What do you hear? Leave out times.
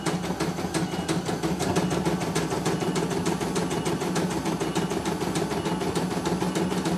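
CNY E900 computerized embroidery machine stitching a design: a fast, steady stream of needle clicks over the hum of its motor.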